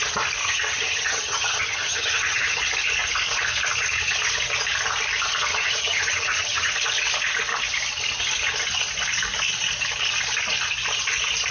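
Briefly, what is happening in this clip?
Pieces of fish sizzling in hot oil in a stainless steel wok: a steady hiss with fine crackling throughout.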